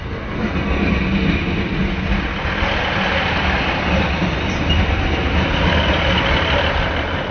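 Class 156 Sprinter diesel multiple unit passing at close range over a level crossing, its diesel engines running with the rumble of wheels on the rails. It grows louder over the first second, then holds a steady drone as the coaches go by.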